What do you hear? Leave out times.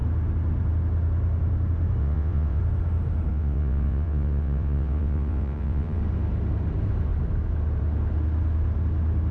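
Car's engine and road noise during a slow drive.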